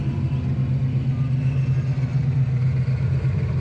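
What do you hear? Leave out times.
Small engine of a ride-on miniature diesel-style locomotive running steadily as it hauls passenger cars along the track, growing louder as it approaches.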